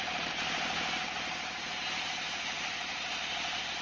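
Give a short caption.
Sawmill band saw running and cutting teak timber lengthwise, driven by a stationary engine.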